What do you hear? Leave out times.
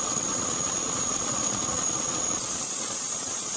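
Steady hiss and crackle of an automatic orbital welding machine running a weld around a pipeline joint.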